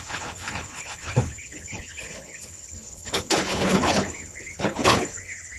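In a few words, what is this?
hammer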